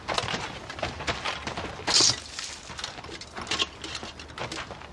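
Footsteps on dry, stony ground: a scatter of irregular steps, with one louder sharp hit about two seconds in.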